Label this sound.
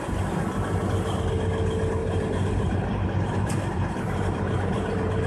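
diesel engine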